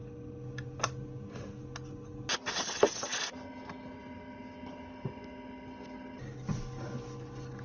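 A one-second hiss from an aerosol spray can fired through an extension straw, near the middle, the loudest sound here. Before it, a few sharp clicks of handling the metal throttle body, all over a steady low hum.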